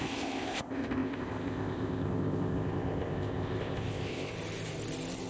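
Early racing car engines running at speed as cars pass, a steady drone with a shift in tone about half a second in.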